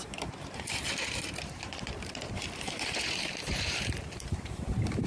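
Dry cat kibble poured out of a plastic container onto a concrete ledge: a run of sharp clicks and rattles with plastic crinkling, busiest about two and a half to three and a half seconds in.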